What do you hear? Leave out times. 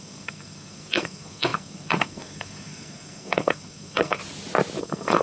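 A run of irregular sharp clicks and taps, like small hard objects knocked on a surface.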